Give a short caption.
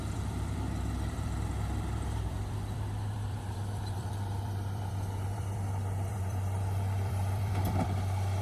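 Heavy diesel construction machinery running steadily with a deep, constant hum.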